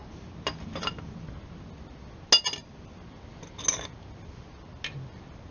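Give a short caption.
Metal hand tools and a spanner clicking and clinking irregularly against the brake caliper hardware while its bolts are tightened.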